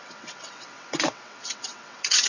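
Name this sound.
card pack wrapper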